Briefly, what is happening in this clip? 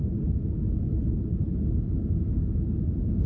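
Airbus A321 cabin noise in flight just after takeoff: a steady, loud, deep rumble of the jet engines and airflow, heard from a window seat.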